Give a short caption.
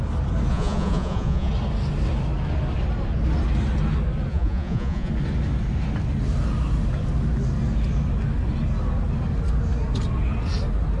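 Dirt late model race car V8 engines running with a steady low rumble, along with indistinct voices.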